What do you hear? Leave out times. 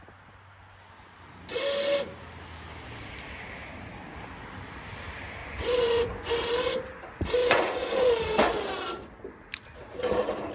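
Wire shopping cart scraping and squealing against a metal railing as it is dragged up and over, in repeated bursts with a wavering screech.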